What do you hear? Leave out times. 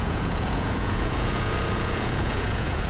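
Motorcycle engine running at low speed through slow, heavy road traffic, mixed with the rumble of surrounding trucks and cars. The sound is steady and loud, with the engine note rising and falling slightly as the bike creeps along.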